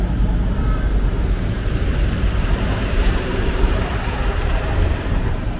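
Steady road traffic on a city street: cars and buses passing as a continuous hum.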